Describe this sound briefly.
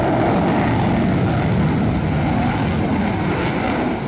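Jet noise from a Lockheed Martin Block 40 F-16's General Electric F110 turbofan as the fighter flies by, a loud, steady rumble.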